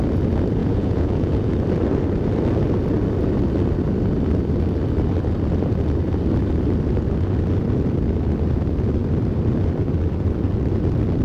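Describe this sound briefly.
Steady low rumble of airflow buffeting a wing-mounted camera's microphone as an electric ultralight aircraft flies, mixed with the noise of its propeller.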